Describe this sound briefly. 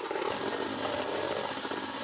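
Cosmos electric hand mixer running at a steady speed, its wire beaters whipping eggs and sugar in a stainless steel bowl until pale and thick.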